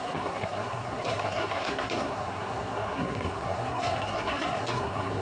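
An 8 mm film projector running: a steady mechanical whir with a faint steady tone and scattered small clicks.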